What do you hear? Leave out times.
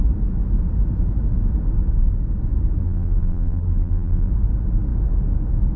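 Steady low rumble of tyre rolling and wind noise heard inside the cabin of a Genesis GV70 cruising at about 100 km/h. The cabin is freshly sound-deadened, so the rolling noise is low and muffled.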